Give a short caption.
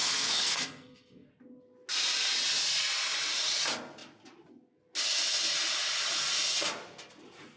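Gas jet hissing from the cutting-head nozzle of a 150 W CO2 laser cutter as it cuts thin sheet metal.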